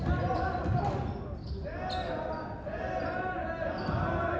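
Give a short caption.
A basketball dribbled on a hardwood gym floor, with indistinct voices calling out on and around the court, echoing in the large hall.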